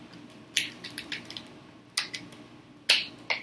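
King crab leg shell being cracked and broken open by hand: about ten sharp, irregular cracks and clicks.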